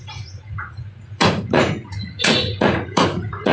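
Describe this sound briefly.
Cleaver chopping a rooster into small pieces on a wooden log block.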